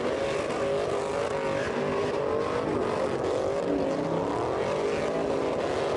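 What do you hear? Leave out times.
Pickup trucks doing burnouts and donuts: engines held at high revs, the pitch wavering up and down, over the steady hiss of spinning, smoking rear tyres.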